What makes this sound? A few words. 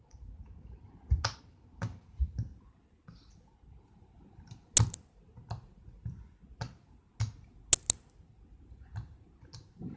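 slime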